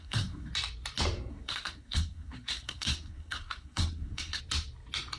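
Rubber brayer rolled back and forth through paint on a gel printing plate: a dense run of sticky crackling clicks, with a soft low thump about once a second as each stroke goes.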